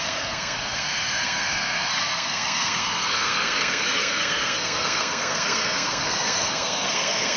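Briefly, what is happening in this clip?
Engines of two radio-controlled model jets whining steadily as the jets hover and move low overhead.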